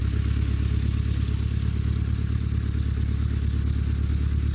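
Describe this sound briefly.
Small tractor's engine running steadily under load as it pulls a plough through garden soil.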